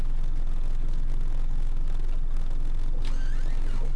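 Boat's outboard engine running steadily at low speed, a constant low hum. A faint brief high chirp comes about three seconds in.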